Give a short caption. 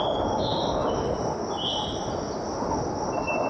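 Outdoor ambience: a steady low rushing noise, with a bird chirping in short high notes at changing pitches and a faint steady high insect-like tone.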